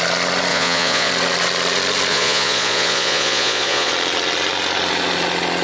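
John Deere 8400's six-cylinder diesel engine running steadily under heavy load as it pulls a seven-shank Alpego Cracker ripper deep through compacted soil.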